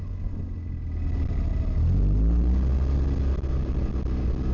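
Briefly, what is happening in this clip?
Polaris RZR side-by-side's engine running under way, heard from the open cab with road and wind noise.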